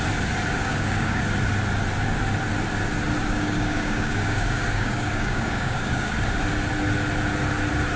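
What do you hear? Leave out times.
Steady, loud machinery drone in the machine hall of a pumped-storage hydroelectric plant, with a low hum and a steady higher tone.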